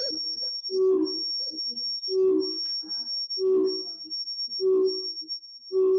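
Film soundtrack: a steady high whistling tone over a low pitched pulse that repeats about once a second, six times, cutting off suddenly at the end.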